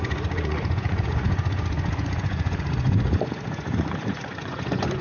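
An engine running steadily with an even, rapid beat, with a few short knocks about halfway through and later on.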